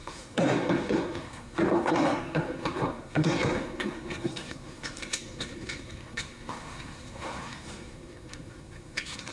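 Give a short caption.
Clicks, light knocks and rattles of a molded plastic oil catch can and its metal mounting bracket and bolts being handled and fitted together by hand.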